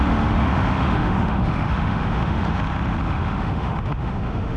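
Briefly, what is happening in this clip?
Motorcycle engine pulling away and accelerating.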